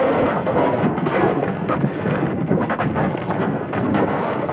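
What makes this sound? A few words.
explosion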